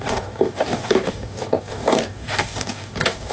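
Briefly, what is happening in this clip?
Cardboard packaging of a diamond painting kit being handled and opened: irregular light clicks, scrapes and rustling.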